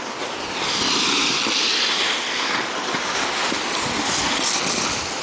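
Snowboard edges scraping and sliding on snow, a hiss that swells about half a second in and then eases.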